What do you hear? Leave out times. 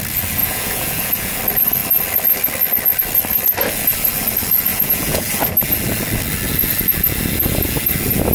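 Mountain bike rolling down a trail.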